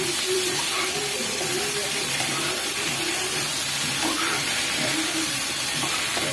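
Vegetables sizzling in a hot pan with a steady hiss of steam while a spoon stirs them.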